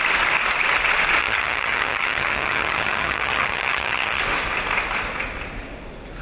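Crowd of spectators applauding in a large arena, the clapping loudest at first and dying away about five and a half seconds in.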